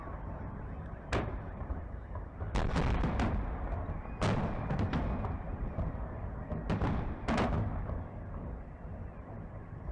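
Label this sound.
fireworks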